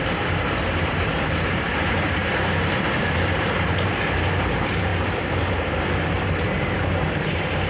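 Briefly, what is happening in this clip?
Boat engine running steadily as a low hum, under a steady hiss of wind and water.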